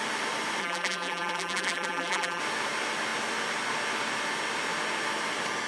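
Heat gun blowing hot air at a steady rush onto a model engine's aluminium crankcase, to help loosen the connecting-rod screws. Near the end it is switched off and its fan winds down, falling in pitch.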